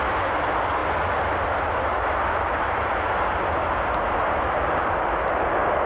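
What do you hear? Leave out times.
Panavia Tornado's twin RB199 jet engines in afterburner during the take-off roll, a loud steady roar that loses its hiss as the jet pulls away down the runway.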